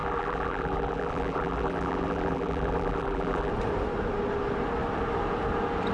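Modded fat-tire e-bike riding at steady speed: a constant motor whine over the rumble of the wide tyres and wind on the microphone, with a couple of light clicks near the end.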